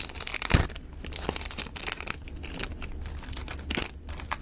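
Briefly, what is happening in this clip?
Plastic snack packets and a clear zip bag crinkling as they are handled.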